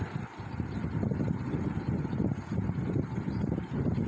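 Steady low rumbling background noise, with the faint short strokes of a marker writing on a whiteboard.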